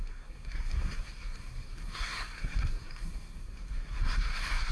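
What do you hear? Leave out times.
Skis turning on snow: a scraping hiss swells with each of about four turns.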